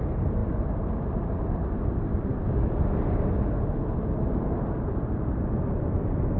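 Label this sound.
rumble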